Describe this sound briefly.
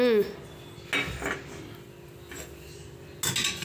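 Ceramic teacups and saucers clinking against each other and a steel tray as they are handled, with a few sharp clinks.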